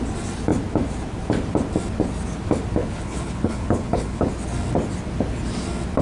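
Dry-erase marker writing on a whiteboard: a faint run of short, irregular taps and strokes, about three a second, as a line of terms is written.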